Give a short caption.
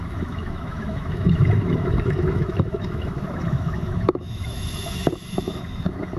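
Scuba diver breathing underwater through an open-circuit regulator.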